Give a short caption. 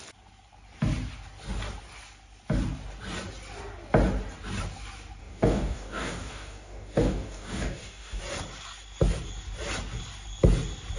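Steel cleaver chopping layered noodle dough on a wooden cutting board.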